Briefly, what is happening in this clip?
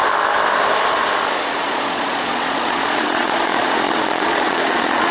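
Diesel engines of heavily loaded light trucks running steadily as they pull uphill.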